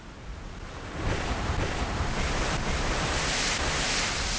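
Ocean surf: a softer wash of waves that swells into a loud, steady rush about a second in.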